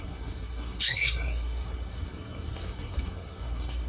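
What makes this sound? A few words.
canary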